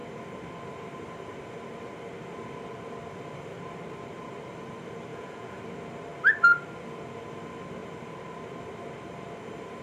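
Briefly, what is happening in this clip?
Steady room hum with a thin constant tone, like fans running.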